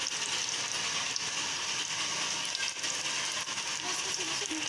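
Besan-battered fish pieces deep-frying in hot oil, the oil sizzling steadily with fine crackling.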